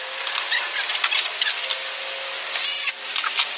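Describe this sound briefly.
Scattered light clicks and taps of the brittle plastic grille and its clips being fitted back onto a 2006 Chevy Tahoe's front end, with handling of a small hand tool.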